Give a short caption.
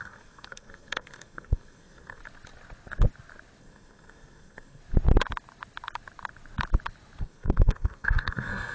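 Handling noise from an action camera on a snowboarder stopped in deep snow: irregular sharp clicks, knocks and scuffs as the camera and board shift against snow.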